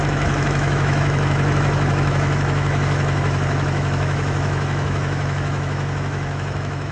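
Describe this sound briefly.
1942 Silver King tractor's engine running steadily as the tractor is driven.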